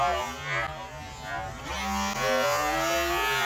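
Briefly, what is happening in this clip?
Radio-controlled speedboat's motor whining over the water, its pitch rising and falling with the throttle.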